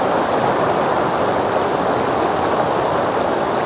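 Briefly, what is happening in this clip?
Steady rush of flowing river water.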